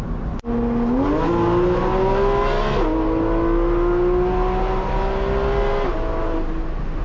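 Porsche 991 GT3 RS flat-six engine and exhaust under acceleration: the engine note rises, climbs steadily through a gear, drops sharply at a quick upshift about three seconds in, then climbs again and drops once more near six seconds. A very brief break in the sound comes just under a second in.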